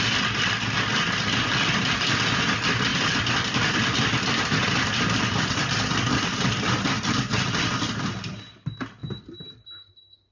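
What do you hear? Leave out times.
Monsieur Cuisine food processor's blade chopping Toffifee at speed 10.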